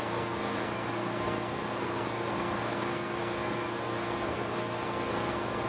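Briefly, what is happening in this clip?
Engine-driven circular sawmill running steadily while its big blade cuts white pine boards. A hiss from the cut comes and goes.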